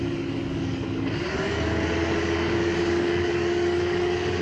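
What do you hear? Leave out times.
DAF city bus diesel engine idling.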